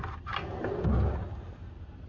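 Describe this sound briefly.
Steel tool-chest drawers of a U.S. General 72-inch toolbox sliding on their runners and clunking, with tools rattling inside.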